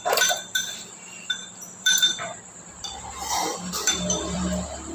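A utensil clinking and scraping against a ceramic bowl as the last of the noodles are eaten from it: several sharp, ringing clinks, the loudest about two seconds in.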